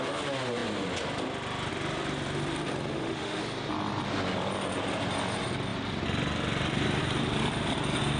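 Small garden-tractor engines running steadily as a John Deere 240 lawn tractor and a kids' mini tractor drive off, with a brief rise and fall in engine pitch about half a second in.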